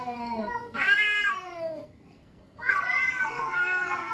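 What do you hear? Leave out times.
Cats yowling at each other in a standoff: five long, wavering, rising-and-falling yowls, the threat calls cats give when squaring off before a fight.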